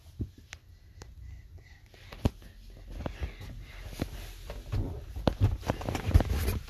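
Handling and movement noise inside a car: a few scattered clicks and knocks, then denser rustling and bumping from about two and a half seconds in as someone shifts around among the leather seats, the phone handled close to the microphone.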